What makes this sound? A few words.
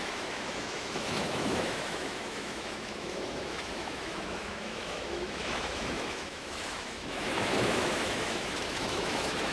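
ocean surf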